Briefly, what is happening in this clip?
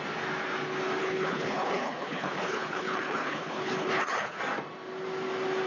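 Ridgid WD1450 wet/dry shop vacuum running steadily as its floor nozzle is pushed over carpet, a rushing of suction air over a faint hum.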